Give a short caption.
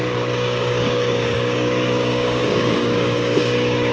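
Brush cutter engine running steadily at working speed while its weeder head churns through soil between crop rows.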